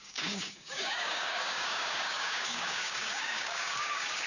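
A short vocal outburst, then a studio audience breaking into steady applause and laughter about a second in.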